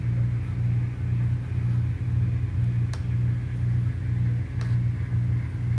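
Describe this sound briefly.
Steady low machine hum.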